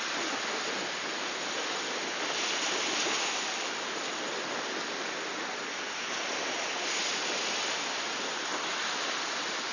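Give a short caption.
Small Gulf of Mexico waves breaking and washing up a sandy beach.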